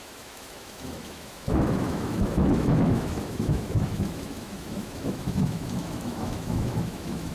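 Rain falling steadily. About one and a half seconds in, a sudden loud clap of thunder breaks in and rumbles on for several seconds, fading unevenly.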